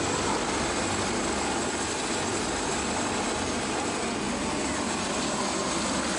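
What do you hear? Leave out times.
Helicopter running close by: turbine whine over heavy rotor noise, steady and loud.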